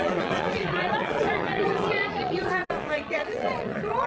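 Several people chatting over one another in a restaurant dining room, with a brief sharp break in the sound about three seconds in.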